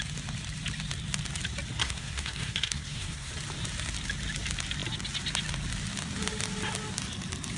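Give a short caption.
Small twig fire crackling under a pan, with scattered sharp pops over a low steady rumble.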